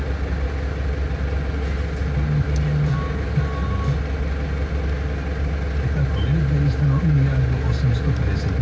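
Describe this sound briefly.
Steady low drone of a vehicle idling, heard inside the cabin, with a few sharp clicks as the head unit's buttons are pressed.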